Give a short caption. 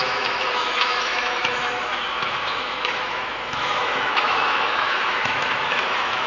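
Basketball bouncing on the court, a few sharp thumps spaced irregularly over the steady background noise of a large hall.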